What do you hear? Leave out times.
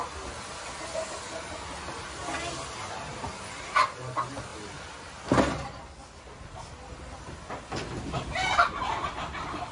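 Thermal fogging machine running steadily while it blows insecticide fog.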